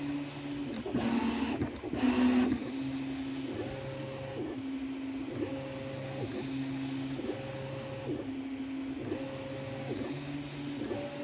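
Prusa Mini 3D printer printing. Its stepper motors hum in steady tones that switch between a higher and a lower pitch about once a second as the print head moves back and forth. There are two short, louder and rougher stretches about one and a half to two and a half seconds in.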